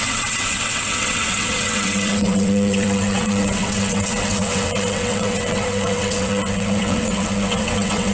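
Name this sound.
washing machine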